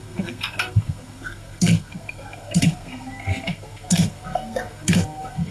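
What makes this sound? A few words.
computer mouse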